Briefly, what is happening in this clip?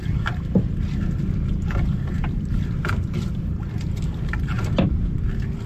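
Gill net being hauled hand over hand into a wooden outrigger boat.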